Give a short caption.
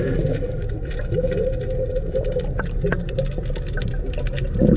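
Scuba regulator breathing heard underwater.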